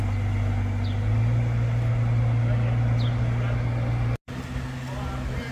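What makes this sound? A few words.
car engine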